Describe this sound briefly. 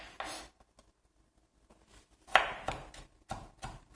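Kitchen knife chopping garlic on a bamboo cutting board.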